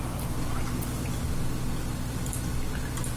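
A handful of faint, scattered clicks from a computer mouse and keyboard being worked, over a low steady hum.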